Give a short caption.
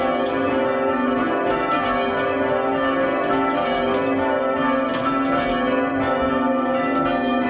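A light ring of five church bells, tenor of about 8 cwt in A, being change-rung: the bells strike in steady rapid succession, their tones ringing on over one another. Heard from the ringing chamber below the bells.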